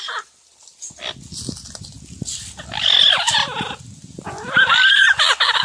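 Yellow-headed Amazon parrots calling: harsh, wavering squawks, one about three seconds in and more, louder, from about four and a half seconds on.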